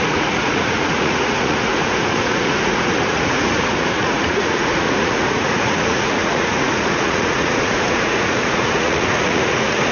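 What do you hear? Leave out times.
Steady rush of a shallow river running over rocks, an even hiss with no breaks.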